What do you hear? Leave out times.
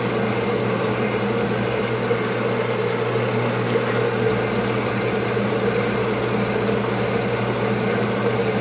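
Sunnen LBA-666 power hone running steadily, its stones abrading the bore of a Suzuki TS 125 two-stroke cylinder as the cylinder is stroked back and forth along the spinning mandrel: a constant motor hum with a faint, evenly repeating scrape. This is the finish honing that brings the bore to its final piston clearance.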